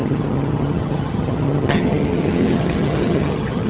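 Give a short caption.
A steady low engine-like rumble.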